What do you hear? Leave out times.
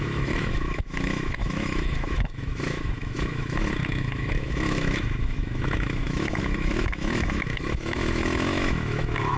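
Pit bike's small single-cylinder four-stroke engine running hard on a dirt trail, its revs rising and falling as the throttle is worked, with frequent knocks and rattles as the bike bounces over rough ground.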